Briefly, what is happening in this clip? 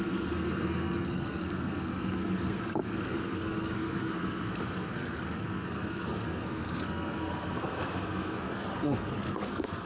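Steady rumble of distant road traffic with an engine hum wavering in pitch through it, and one sharp click late on.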